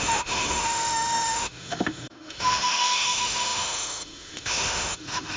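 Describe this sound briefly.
A bowl gouge cutting the inside of a cedar bowl spinning on a wood lathe: a continuous scraping cut, broken by short gaps where the tool comes off the wood.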